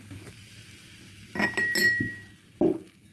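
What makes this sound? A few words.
fork and plate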